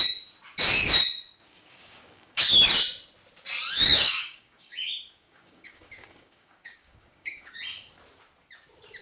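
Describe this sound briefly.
Australian king parrots calling.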